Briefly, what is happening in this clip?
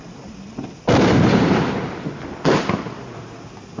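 Firebird 500-gram consumer firework cake firing aerial shots.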